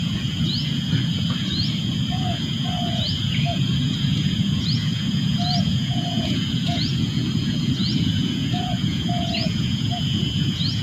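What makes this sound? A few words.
dove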